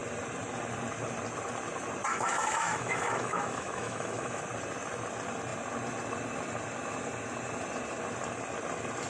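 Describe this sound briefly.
Tuna in coconut milk simmering in a stainless steel pot, a steady bubbling hiss.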